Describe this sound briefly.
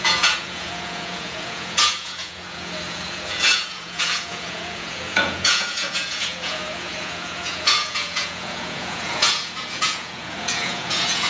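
Metal spatula clanking and scraping on a large flat griddle (tawa) as a big batch of pav bhaji is stirred and spread.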